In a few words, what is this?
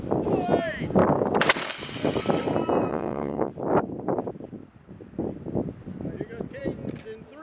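bottle rocket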